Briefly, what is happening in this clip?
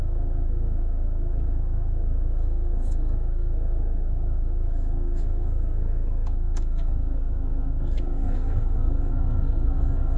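Climate-control blower fan of a Hyundai Santa Fe heard from inside the cabin.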